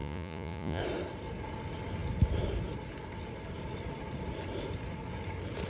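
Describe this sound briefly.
Riding noise from a bicycle.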